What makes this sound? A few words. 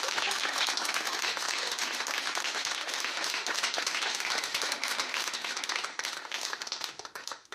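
applause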